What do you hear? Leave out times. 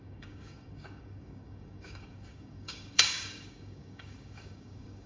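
Folding metal air-conditioner wall bracket being unfolded by hand: light metal clicks and rattles.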